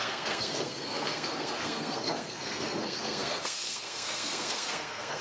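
Sawmill lumber stacker running with its chain conveyors and steel frames: a steady mechanical noise of metal machinery, with a burst of hiss about three and a half seconds in that lasts over a second.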